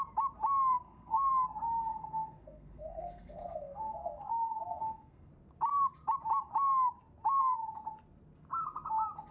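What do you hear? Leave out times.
Several zebra doves (perkutut) cooing at once. Short coo phrases repeat and overlap from different birds, some higher and some lower in pitch, with brief pauses between runs.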